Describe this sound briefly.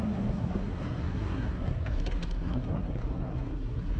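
Wind buffeting a handlebar-mounted GoPro microphone over a steady low rumble from an electric scooter riding on pavement.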